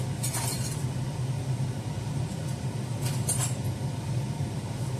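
Metal spoon clinking and scraping against a ceramic salad bowl as a dressed salad is stirred, a few short clinks about half a second in and again past three seconds, over a steady low hum.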